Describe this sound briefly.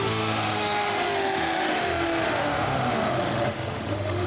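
Modified four-wheel-drive pulling pickups' engines at full throttle under sled load.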